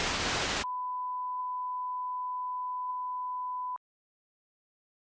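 Television static hiss that cuts off under a second in to a steady, pure test-card tone. The tone stops with a click about four seconds in, and silence follows.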